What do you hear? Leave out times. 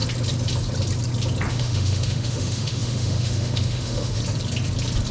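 Engine coolant pouring and splattering out of the N14 Cummins block's heater-element port as the block heater is unbolted.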